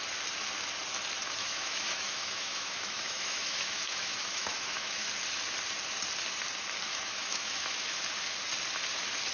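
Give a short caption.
Pork pieces sizzling steadily as they brown in hot fat in a frying pan, with a few sharp clicks here and there.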